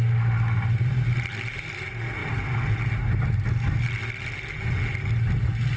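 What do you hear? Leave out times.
Demolition derby car's engine running loud through short open exhaust stacks that come straight up through the hood, with the throttle easing off and coming back on several times.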